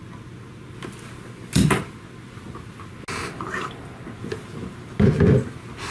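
Bench handling noises: a sharp knock about one and a half seconds in, some rustling, then a louder clatter and another knock near the end, as the soldering iron and solder are lifted away from the board and set down.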